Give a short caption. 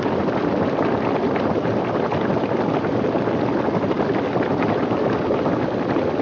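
Small geyser in a thermal spring heard close up: water bubbling rapidly and steadily.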